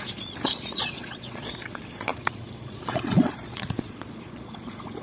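A bird chirping rapidly in a quick run of high calls near the start, then scattered small clicks and a light splash of water about three and a half seconds in, over a faint outdoor background.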